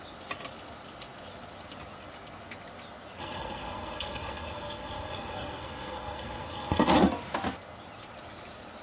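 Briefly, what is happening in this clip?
Stuffed pancakes frying in a pan, a faint steady sizzle with a few small ticks.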